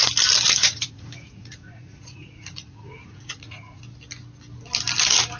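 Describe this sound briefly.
Plastic wrapping rustling and crinkling as it is handled, in two bursts.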